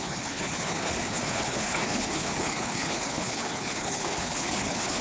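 Sea waves breaking on the shore, a steady rush of surf.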